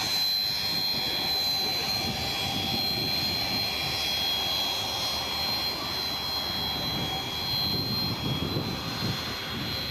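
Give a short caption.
Beriev Be-200's two wing-mounted turbofan jet engines running as the amphibian taxis on the runway, with a steady high whine over the engine noise.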